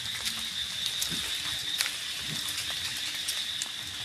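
Steady, high-pitched chorus of insects such as crickets at dusk, with a low rumble and scattered light clicks from walking and handling.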